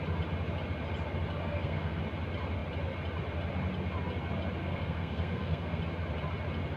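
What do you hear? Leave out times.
Truck's diesel engine idling steadily, a constant low hum heard from inside the cab.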